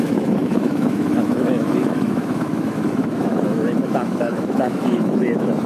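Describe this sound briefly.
Steady engine and road noise of a motorcycle riding along, running evenly with no change in speed.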